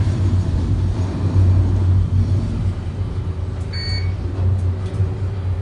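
Traction elevator cab travelling: a steady low hum and rumble, with a faint steady tone joining about three seconds in and a short high beep about four seconds in.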